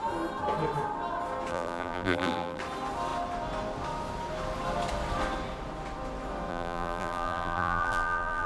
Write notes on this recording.
only guest, left alone in a coffee bar on a slightly rainy afternoon, lady with red sweater went outside to take care of her things ...